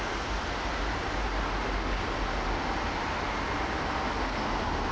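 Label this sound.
ambient noise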